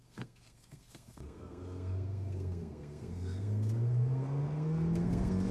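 Honda Civic 1.8 i-VTEC four-cylinder engine pulling away hard from a standstill, heard inside the cabin. It is quiet for about a second and a half, then the engine note comes in and climbs steadily in pitch as the revs rise, easing briefly around two and a half seconds in.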